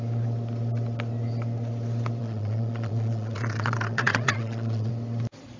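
A steady low hum runs under light clicks and a brief scratchy rustle about four seconds in, from fingers picking at the stitched edge of a leather bag. The hum cuts off suddenly near the end.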